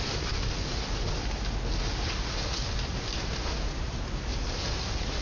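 Rustling and crinkling of a large wedding veil's fabric being handled and untangled, a steady rustle with a few sharper crackles.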